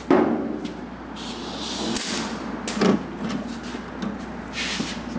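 A few knocks and clanks of metal tools on a steel workbench, with two short hisses of compressed air from a shop air hose, one near the middle and one near the end.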